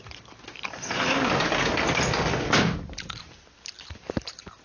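Handling noise from a phone camera being picked up and moved about: rustling for about two and a half seconds with one sharp knock in the middle, then a few light clicks.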